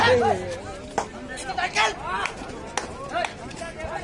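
Men's voices calling and shouting in short bursts around an open-air kabaddi court during a raid, over a background of crowd chatter, with three sharp smacks.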